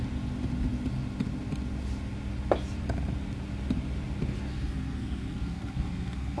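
Steady low background hum with a few short, sharp clicks, the loudest about two and a half seconds in.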